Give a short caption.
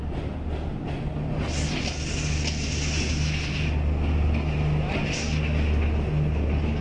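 Passenger train rolling slowly through a station, heard from an open carriage window: a steady low rumble of the carriage and its running gear.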